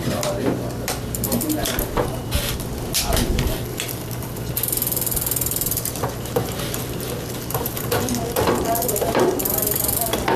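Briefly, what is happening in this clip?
Bicycle drivetrain turned by hand on a stand: the chain runs over the 11-speed cassette with rapid clicking and rattling as the SRAM rear derailleur shifts across the cogs, a test of shifting on a freshly fitted cable whose tension turns out a little loose.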